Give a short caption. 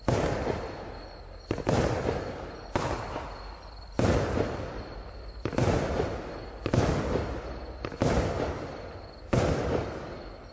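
A consumer fireworks compound cake, the Blackboxx Pyro-Spektakel Level 1 (97 shots of 20 and 25 mm calibre), firing.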